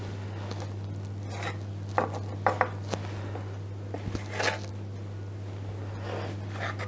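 Slices of potato rösti roll being set down on a slate serving board: a handful of light knocks and scrapes of a utensil and the slices on the slate, over a steady low hum.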